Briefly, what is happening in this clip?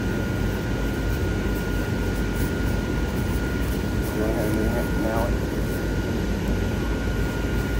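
Steady whir of airblown inflatables' blower fans running, a low rushing noise with a thin steady high tone over it.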